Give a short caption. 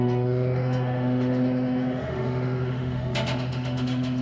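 Lawnmower engine running steadily.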